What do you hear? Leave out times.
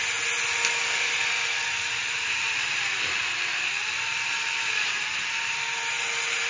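Small chainsaw running with a steady whine, its pitch dipping briefly again and again as the chain bites into green branches.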